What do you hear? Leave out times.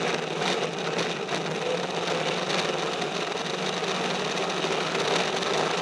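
Race car engine at racing speed, heard from inside the cockpit over rushing wind and road noise, its note easing and picking up again several times as the throttle is lifted and reopened around the track.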